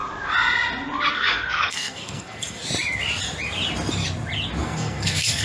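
Parrots squawking and chirping, with wing flaps as an African grey parrot lands on a hand. The calls are lower and smoother for the first two seconds, then turn to sharper, higher squawks and chirps.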